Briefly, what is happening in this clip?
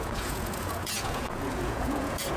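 Metal tongs clicking and tapping against a flat steel griddle in irregular sharp strikes as slices of bread are picked up and turned, over a faint steady sizzle of frying.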